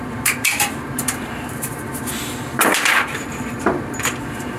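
Tin snips cutting galvanized steel plumber's tape: sharp metallic clicks and clinks, three quick ones early, a louder cluster near the middle, then a couple more.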